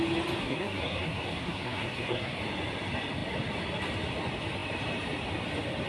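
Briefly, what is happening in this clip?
Freight train's covered goods wagons rushing past at speed: a loud, even rumble and rattle of wheels on rail.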